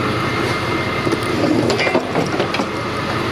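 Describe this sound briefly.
Steady vehicle and engine noise of a busy airport drop-off curb.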